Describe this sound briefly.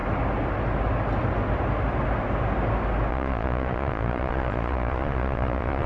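Steady cabin noise of a Boeing 747 in flight: a constant rush of airflow and engine noise over a low rumble, unchanging throughout.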